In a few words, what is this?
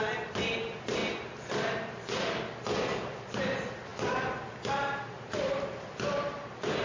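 boxing punches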